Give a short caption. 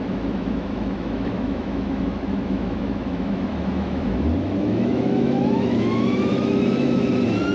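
Camaro V8 with a racing camshaft running on a chassis dynamometer.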